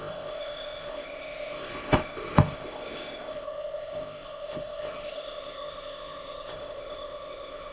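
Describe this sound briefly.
Canister vacuum cleaner running with a steady motor whine as it is pushed over the floor.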